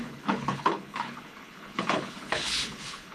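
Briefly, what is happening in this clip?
Flat brush dabbing and stroking along the edges of a canvas piece on a cutting mat: a quick run of light taps and scrapes.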